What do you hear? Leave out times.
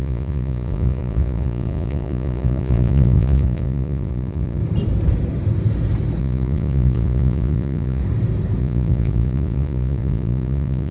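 Steady low rumble of a moving car heard from inside the cabin: engine and road noise while driving, with a few faint clicks and knocks along the way.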